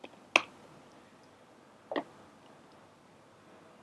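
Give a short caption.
A few separate sharp clicks from a computer keyboard and mouse.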